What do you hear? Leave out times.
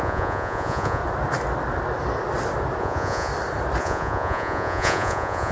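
Footsteps through dry fallen leaves on a forest floor, with scattered light crackles and snaps, over a low steady rumble.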